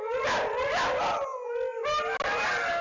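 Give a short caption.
Several dogs howling together in overlapping, wavering voices, with short yips mixed in: Alaskan Malamute howling that a small puppy is learning to join.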